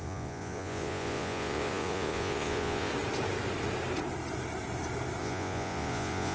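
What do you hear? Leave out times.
Caterpillar D8T crawler dozer's diesel engine running steadily under load as its blade shoves a stump out of the ground.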